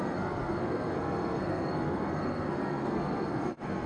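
Steady cabin noise of a Boeing 787-8 Dreamliner in cruise: an even rush of airflow and engine noise. It dips briefly near the end.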